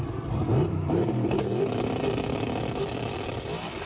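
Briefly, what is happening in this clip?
Twin-turbo car's engine at full throttle.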